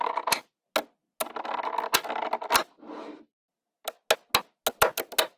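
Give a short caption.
Small magnetic balls snapping together in sharp single clicks.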